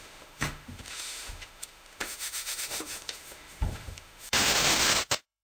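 Soft rustling and a few light taps, from hands and an open Bible being handled at a desk, then a thump and a loud, even burst of hiss-like noise lasting under a second that starts and cuts off abruptly.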